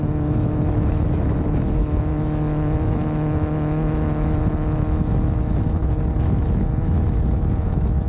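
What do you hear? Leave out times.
Off-road buggy's engine running hard at speed.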